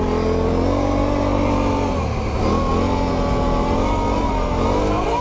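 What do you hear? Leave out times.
Can-Am Renegade 1000 ATV's V-twin engine running under throttle on a dirt trail.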